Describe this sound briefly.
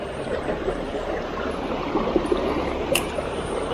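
A small spring-fed creek trickling and babbling over rocks, steady throughout.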